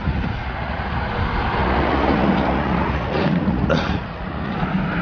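Road traffic passing on the highway bridge alongside, getting louder about two seconds in as a vehicle's steady engine drone comes through.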